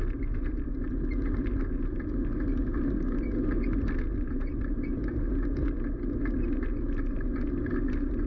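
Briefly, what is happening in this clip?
Bicycle tyres rolling fast over a gravel road, a steady unbroken rumble, with wind noise on the microphone.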